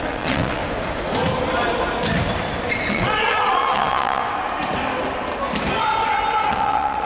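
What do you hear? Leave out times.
Futsal ball being kicked and bouncing on a hard indoor court, with repeated sharp thuds that echo around a sports hall.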